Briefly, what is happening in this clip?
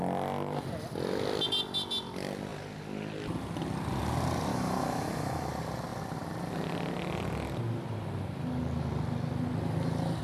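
Road traffic at a street intersection: vehicle engines running and passing continuously, with people talking nearby, their voices indistinct.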